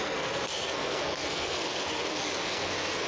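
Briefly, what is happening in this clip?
Go-kart engines running and revving in an indoor karting hall, a steady echoing mechanical din with karts coming and going.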